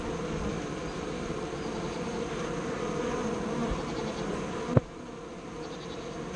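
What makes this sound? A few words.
honeybee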